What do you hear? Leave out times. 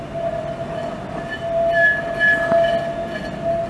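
Alstom Citadis 302 low-floor tram approaching on its track.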